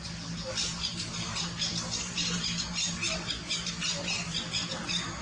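A rapid series of short, high animal chirps or squeaks, several a second, starting about half a second in and running until near the end.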